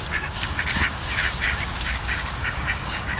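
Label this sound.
duck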